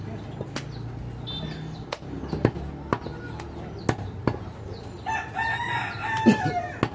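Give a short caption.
Large butcher's knife chopping goat meat on a wooden log block.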